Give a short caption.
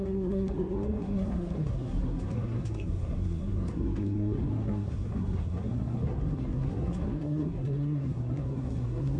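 Mazda 323 GTR's turbocharged four-cylinder engine heard from inside the cabin, its pitch rising and falling again and again as the rally car accelerates and lifts off.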